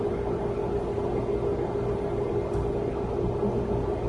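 Steady room tone: a low hum and rumble with a faint steady tone, and no distinct events.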